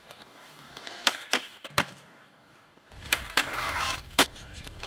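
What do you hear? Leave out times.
Skateboard on a concrete skatepark: wheels rolling with a low rumble, broken by a series of sharp wooden cracks as the tail pops and the board lands again after tricks.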